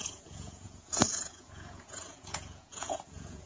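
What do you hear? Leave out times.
A heavily pregnant Sphynx cat, close to labour, purring softly.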